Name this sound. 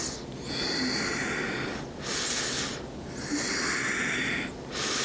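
breathing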